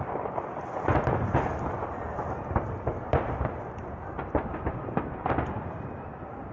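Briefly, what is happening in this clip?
Aerial fireworks shells bursting in quick succession, many sharp bangs close together over a continuous din.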